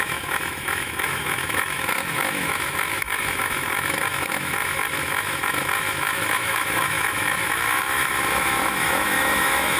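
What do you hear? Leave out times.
Dirt bike engine racing, heard close up from a camera mounted on the bike.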